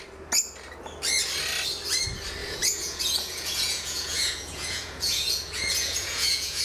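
Lovebirds in a flight cage chattering, with many short shrill squawks and chirps overlapping.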